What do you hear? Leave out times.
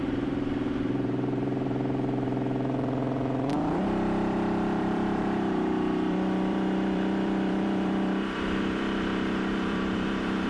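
Vauxhall Omega's 3.2-litre 24-valve V6 running under way, picked up in the engine bay near its K&N air filter, with tyre and road noise beneath.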